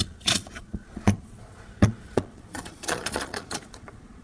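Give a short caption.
Scattered small clicks, taps and knocks from a Nikon F camera body and its parts being handled and taken apart.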